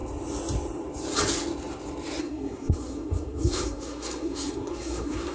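Pages of a coloring book being turned by hand, with light paper rustles and a sharp thump about two and a half seconds in, then a softer thump just after.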